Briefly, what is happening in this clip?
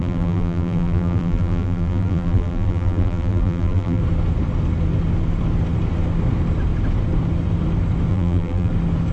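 A semi truck's engine running steadily under way, heard from inside the cab.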